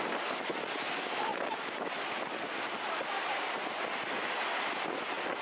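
Steady rush of churning wash along the hull of a moving car ferry, mixed with wind buffeting the microphone.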